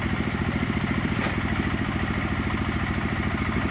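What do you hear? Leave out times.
Small tractor's engine running steadily, powering a hydraulic well-drilling rig.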